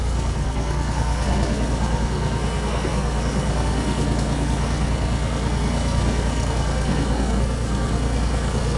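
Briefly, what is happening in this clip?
Unimog 406's diesel engine running steadily while its Werner forestry winch's compressed-air controls, just repaired, are worked.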